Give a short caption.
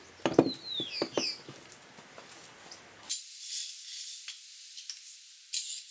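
Metal clicking and scraping as the steel sliding jaw of a homemade bar clamp is pushed along its square steel tube bar.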